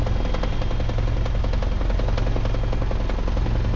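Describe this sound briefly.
Bell 412 helicopter in steady cruise: the twin turboshaft engines and main rotor running with a constant low drone and a thin, steady high whine, heard inside the cabin.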